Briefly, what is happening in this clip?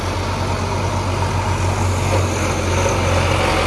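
Heavy diesel engines running with a steady low hum.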